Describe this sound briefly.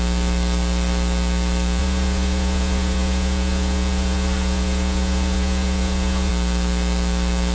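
Steady electrical mains hum with a stack of buzzing overtones, unchanging throughout, with a couple of faint ticks.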